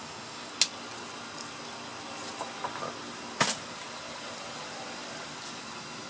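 Low steady background hum with two short sharp knocks, about a second in and again a little past halfway, from a fish and knife being handled on a wooden cleaning board.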